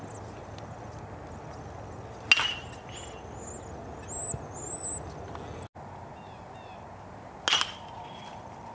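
A baseball bat hitting pitched balls: two sharp cracks about five seconds apart, each with a brief ring.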